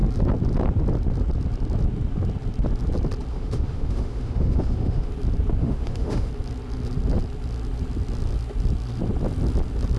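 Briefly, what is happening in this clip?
Wind buffeting the microphone of a camera carried on a moving road bicycle, a loud, continuous low rumble.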